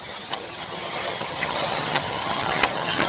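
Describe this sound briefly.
Electric 1/8-scale RC buggies running on a dirt track: a whine from the motors and drivetrains that rises in pitch and grows louder, over tyre-on-dirt noise, with a few sharp ticks.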